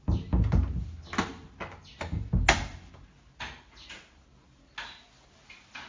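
Wooden interior door being opened and passed through: low bumps, then a run of sharp handle and latch clicks and knocks, the loudest near the middle, fading to lighter clicks.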